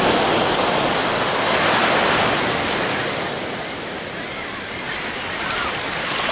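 Ocean surf washing, swelling and easing every few seconds as waves break.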